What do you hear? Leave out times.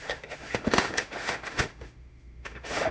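Cardboard model-train box being opened by hand: irregular rustling, scraping and light taps of card and its plastic packaging, with a couple of short pauses.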